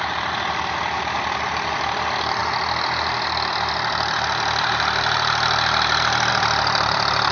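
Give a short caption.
Diesel tractor engines of about 50 hp running steadily under load as they pull cultivators through tilled soil.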